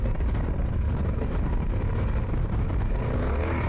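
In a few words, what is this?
motorcycle engine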